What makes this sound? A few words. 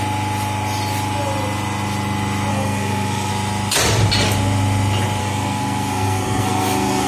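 moulding machine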